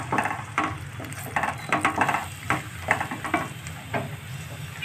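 Wooden spatula stirring and scraping tomato purée and fried onions around a steel kadhai in quick, uneven strokes, over the sizzle of hot oil. The strokes stop about four seconds in.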